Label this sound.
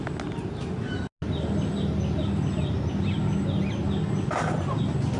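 scissors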